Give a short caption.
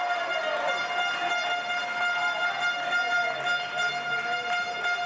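An air horn sounds one long, steady blast over shouting and cheering voices as a goal is celebrated.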